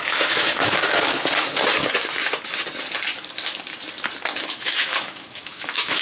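Plastic mailing envelope crinkling and rustling as it is handled and turned over, a rapid flurry of crackles that eases in the middle and grows louder again near the end.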